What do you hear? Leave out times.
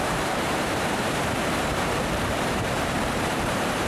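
Steady rush of Lower Yosemite Fall and the white-water creek tumbling over boulders below it, with wind buffeting the microphone.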